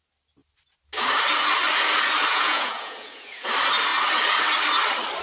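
Bosch electric hand planer running across the old wooden level, two passes of about two seconds each with a short dip between them.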